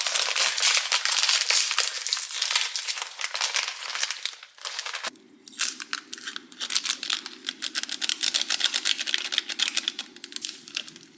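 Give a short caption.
Plastic wrapper of an instant ramyun packet and its seasoning sachets crinkling and tearing as they are handled and opened, in loud stretches with short pauses.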